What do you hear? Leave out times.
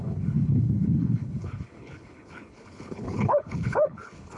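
Two dogs playing rough.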